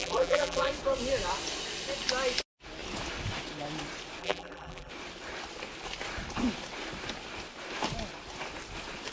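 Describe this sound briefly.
Wind rushing over the microphone and a gravel bike's tyres rolling and bumping over a wet dirt trail.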